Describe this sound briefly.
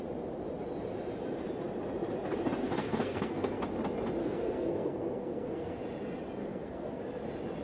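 Sri Lankan diesel-hauled passenger train running along the track, with a steady rumble and its wheels clacking over the rail joints.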